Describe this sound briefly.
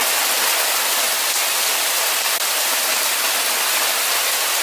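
Steady rain falling: an even, dense hiss with fine ticks of individual drops, holding level without change.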